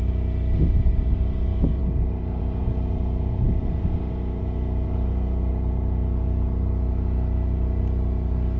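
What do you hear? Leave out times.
A steady low hum with faint knocks runs throughout.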